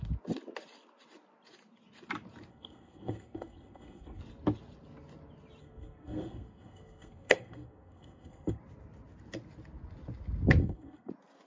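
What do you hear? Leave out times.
Irregular sharp clicks and taps of food scraps being cut into small pieces inside a takeout container, with bursts of low rumble from handling.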